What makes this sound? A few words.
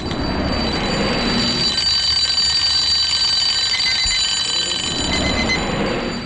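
alarm clock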